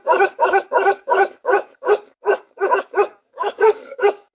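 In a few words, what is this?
dog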